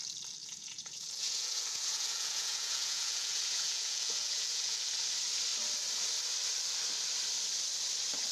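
Chopped tomatoes and green chilies hitting hot oil with fried onions, sizzling loudly. The sizzle swells about a second in and then holds steady.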